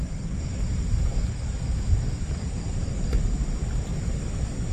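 Insects chirring in a steady high-pitched drone, over a low rumble, with one faint tick about three seconds in.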